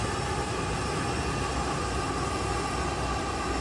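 Turbofan engines of a rear-engined regional jet running at taxi power: a steady jet whine over a broad rushing noise, with a few held tones.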